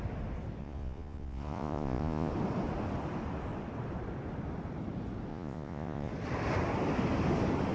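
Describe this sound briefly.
Ocean surf: waves washing in and drawing back.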